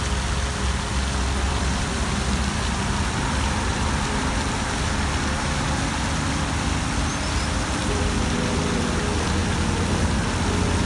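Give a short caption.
A floating pond fountain spraying and falling back onto the water, a steady rain-like hiss over a continuous low rumble.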